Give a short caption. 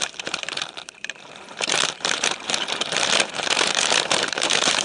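Specialized Stumpjumper mountain bike riding fast over dirt singletrack strewn with dry leaves: tyres crunching and the bike clattering and rattling over bumps, heard from a camera mounted on the frame.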